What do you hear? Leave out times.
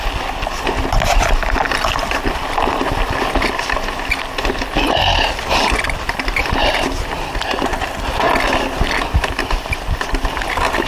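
Raleigh Ascent mountain bike riding over a stony, rutted dirt road: tyres crunching, with frequent irregular knocks and rattles as the bike jolts over bumps and stones.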